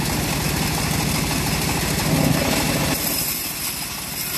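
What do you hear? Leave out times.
Engine driving a homemade band sawmill, running steadily under continuous machine noise. Its sound changes a few times along the way.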